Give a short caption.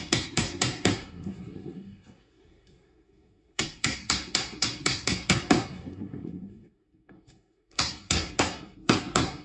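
Claw hammer striking the handle of a wood chisel to chop the waste out of a joint in pine.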